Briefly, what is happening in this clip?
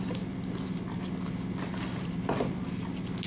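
Close-miked chewing of a mouthful of food with the mouth closed: soft wet mouth sounds and small clicks.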